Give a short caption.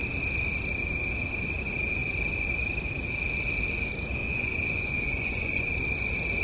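Night countryside ambience: insects trilling in one steady, unbroken high tone, with more insects chirping on and off in short, higher-pitched pulses. Under them runs a low, steady rumble of distant road traffic.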